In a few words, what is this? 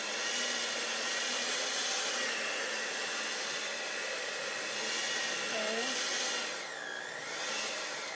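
electric mixer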